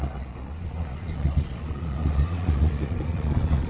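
A JR 209-series electric commuter train moving in along the platform, its wheels rumbling over the rails. The sound grows steadily louder as the cars draw level.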